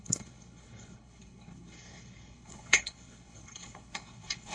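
Small metallic clicks and taps from handling a tool against a steel brake-hose fitting, with one sharp click about three seconds in and a few lighter ones near the end, over a faint low hum.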